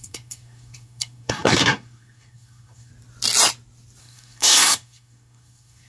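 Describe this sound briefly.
Fabric being torn by hand into strips.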